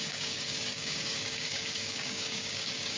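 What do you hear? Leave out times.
Chicken wings sizzling as they fry in oil in a wok, a steady hiss with a steady hum underneath.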